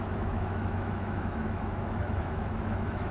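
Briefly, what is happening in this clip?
Inside a double-decker bus on the move: a steady low engine hum over road noise, with a few short knocks from the body here and there.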